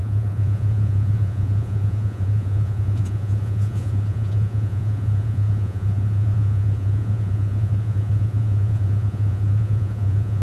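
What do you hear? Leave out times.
Cadillac ATS-V's twin-turbo V6 idling steadily with the car at a standstill, heard from inside the cabin as an even low hum.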